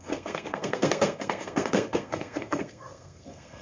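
A stopped electric hand mixer's metal beaters being knocked and worked clean of thick homemade soap over a plastic bowl: a fast, irregular run of sharp clicks and taps that stops about three seconds in.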